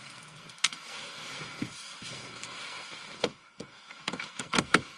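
Plastic trim removal tool scraping and prying at a small plastic trim cover on a Ford Mondeo Mk4's dashboard beside the radio. There are a few single sharp plastic clicks, then several quick clicks close together near the end as the cover works loose.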